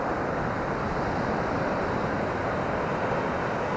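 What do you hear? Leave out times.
Atlantic surf breaking on a sandy beach.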